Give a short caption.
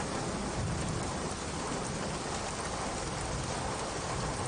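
Steady rain, an even hiss of falling drops.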